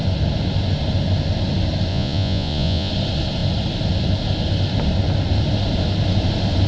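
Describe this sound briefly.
Steady rushing airflow around the canopy of an LS-4a glider in flight, heard inside the cockpit as a constant low rumble and hiss.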